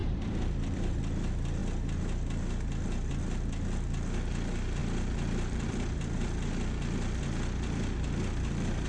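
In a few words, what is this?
diesel engine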